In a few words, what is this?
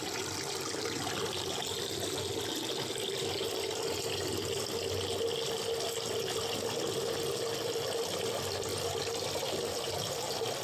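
running water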